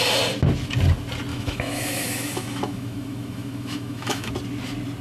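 A graphics card being handled and turned over on a desk: one sharp knock about half a second in and a softer one just after, then a brief rustle and a few faint clicks, over a steady low hum.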